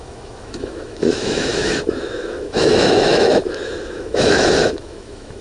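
A person breathing hard close to a helmet-mounted camera's microphone: three heavy, rushing breaths about a second and a half apart.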